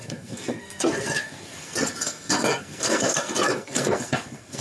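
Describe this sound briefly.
Hollow clay bricks clinking and knocking against one another as they are handled and laid in rows on a dirt floor: a long run of irregular sharp knocks.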